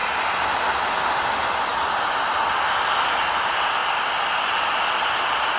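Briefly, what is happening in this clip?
Electric hot-air blower running steadily, its air rushing against a soft PVC inflatable to heat a stuck glue spot loose.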